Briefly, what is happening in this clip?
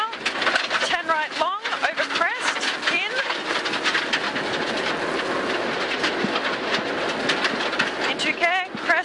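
Rally car engine heard from inside the cabin, revving hard with its pitch climbing, dropping and climbing again in quick runs through the gears, several times over. Road noise and short clicks and knocks from gravel run underneath.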